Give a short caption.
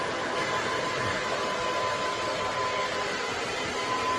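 Handheld electric hair dryer running steadily: a rushing of air with a thin, steady whine.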